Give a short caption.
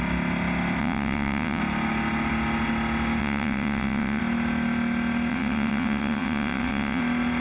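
Onboard sound of a Formula Vee race car's air-cooled Volkswagen flat-four engine running hard down a straight, its pitch holding nearly steady with only slow small changes, with wind buffeting the microphone underneath.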